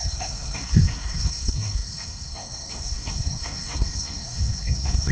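Steady high chorus of crickets and other insects, with low rumbling on the microphone that is strongest about a second in. A few faint bird chirps, and a short rising bird call near the end.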